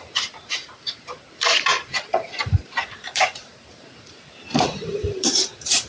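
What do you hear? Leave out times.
Small hand screwdriver driving screws through a plastic keyboard case into its plate.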